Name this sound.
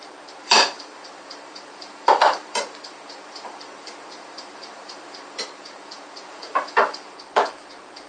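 dishes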